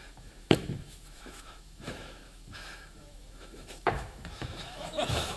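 A tennis ball landing with a short, sharp thud twice, about half a second in and again about three and a half seconds in, over quiet room noise in a large hall.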